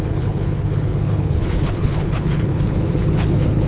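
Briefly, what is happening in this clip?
Steady drone of a semi-truck's diesel engine and road noise inside the cab while driving, with a few faint clicks.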